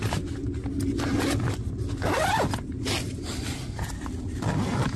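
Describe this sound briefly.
Zipper on a fabric carry bag being pulled open in a series of short, scratchy runs as the zip is worked around the bag.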